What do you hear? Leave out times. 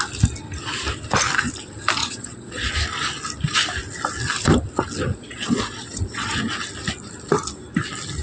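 Raw minced meat, gram flour and spices being mixed together in a plastic bowl: soft, irregular wet mixing sounds with scattered short clicks.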